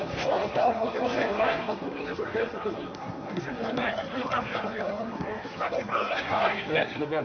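Several men's voices talking and calling out at once, overlapping and indistinct, from football players on the pitch, with a few short knocks of the ball being kicked.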